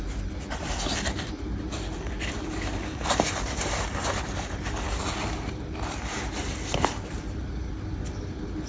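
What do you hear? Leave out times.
Rustling and scraping of a small nylon drawstring stuff sack being handled and opened and a compact stove slid out of it, in irregular bursts with a few light clicks.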